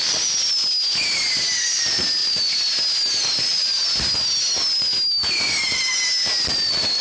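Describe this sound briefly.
A home-built firework board going off all at once, a continuous barrage of fireworks. Many shrill whistles fall in pitch and overlap, over steady crackling with sharp bangs scattered through. The whole board firing together is the result of fusing it with the wrong fuse.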